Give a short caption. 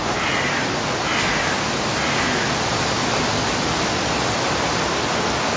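Steady rushing outdoor noise in a wood.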